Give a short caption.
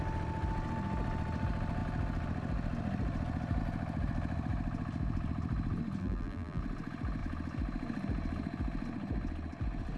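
Single-cylinder diesel engine of a two-wheel walking tractor running steadily under load with a regular low chugging, as it pushes a straw-gathering rake through cut rice straw.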